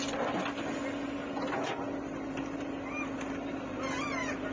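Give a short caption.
JCB 3DX backhoe loader's diesel engine running steadily while the backhoe digs into a soil heap.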